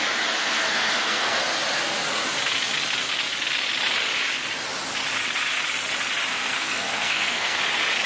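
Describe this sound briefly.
An electric floor-scrubbing machine runs with a steady motor hum.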